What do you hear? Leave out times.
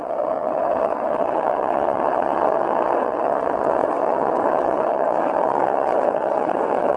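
Skateboard's yellow urethane wheels rolling over fresh asphalt at speed: a steady, continuous rolling noise.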